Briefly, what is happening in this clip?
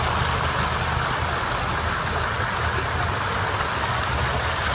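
Small artificial garden waterfall pouring over rocks into a pool: a steady rushing and splashing of water. A low rumble swells and fades underneath it a few times.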